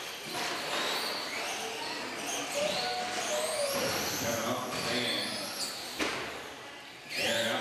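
Several electric RC short-course trucks running in a large hall, their motors whining and rising and falling in pitch as they accelerate and brake. A sharp knock comes about six seconds in, a truck landing or striking the track boards.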